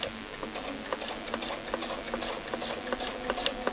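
Domestic sewing machine running, stitching through a quilt during ruler work: a faint steady motor hum with rapid light ticking from the needle mechanism.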